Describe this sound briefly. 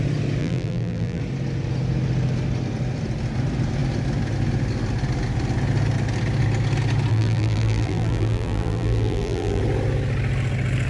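Engines of WWII-era military vehicles running as a convoy passes, a continuous low engine drone with slow shifts in pitch.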